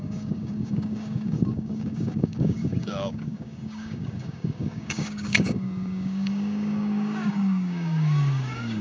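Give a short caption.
A car engine held at high revs as the car spins donuts on loose lakebed dirt.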